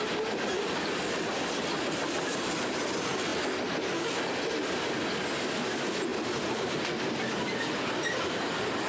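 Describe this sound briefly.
Freight train of coal hopper cars rolling steadily past: a continuous loud rumble with the clatter of steel wheels on the rails.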